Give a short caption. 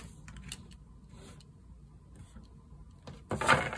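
A tarot deck being shuffled by hand.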